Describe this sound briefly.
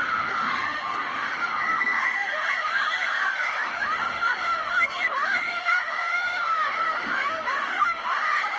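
A crowd of schoolgirls shouting and laughing together, many high voices at once, as they drive an education official out of their school in protest.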